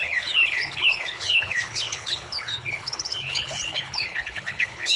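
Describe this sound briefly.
Songbirds chirping and twittering in quick high notes, in three bouts with short pauses between, over the steady rush of a shallow stream running over rocks.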